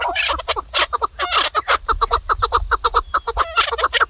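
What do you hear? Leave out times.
Chukar partridges calling.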